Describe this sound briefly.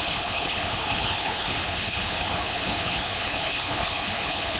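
A band sawmill cuts a palm log, with the saw and the small stationary engine that drives it running steadily.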